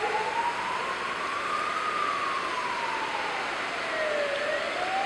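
Emergency vehicle siren wailing: its pitch rises slowly for about two seconds, falls back over the next two and a half, and starts to rise again near the end, over a steady hiss of street noise.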